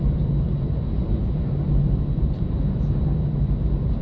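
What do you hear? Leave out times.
Airbus A320's CFM56-5A1 engines at idle, heard inside the cabin while the aircraft taxis.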